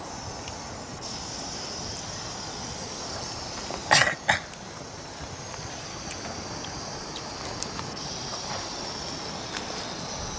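Outdoor ambience with a steady high-pitched hiss, broken about four seconds in by two short, loud sounds close together.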